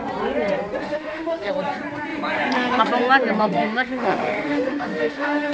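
Chatter of several people talking at once, their voices overlapping.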